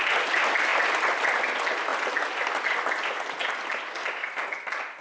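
Congregation applauding. The clapping starts suddenly and dies away near the end.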